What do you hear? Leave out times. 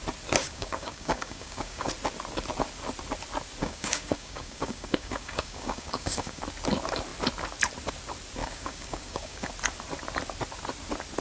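Close-miked eating: a person chewing fried rice, with a metal spoon scraping and tapping at the food on a paper wrapper, making many short clicks and crunches.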